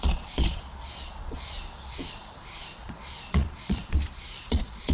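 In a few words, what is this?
hammer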